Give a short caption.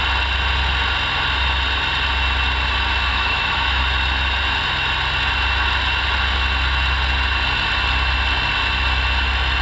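Small FPV quadcopter's brushless motors and propellers, heard from the camera mounted on its frame: a steady high whine at low idle on the ground.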